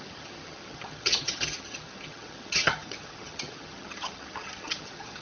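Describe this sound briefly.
A ferret's claws scrabbling and tapping on a wooden shelf and cardboard game boxes as it climbs.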